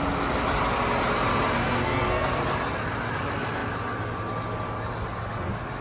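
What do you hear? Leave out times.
John Deere 8370R tractor's 9.0-litre six-cylinder diesel engine idling steadily.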